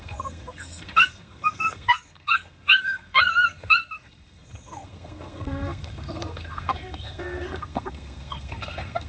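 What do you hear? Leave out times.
Chickens, ducks and dogs feeding together from baskets.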